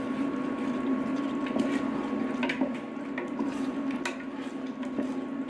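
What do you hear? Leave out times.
Wooden spatulas stirring and scraping a thick coconut-milk curry in a stainless steel pot, wet churning with occasional clicks of wood against the metal as the bottom of the pot is deglazed, over a steady hum.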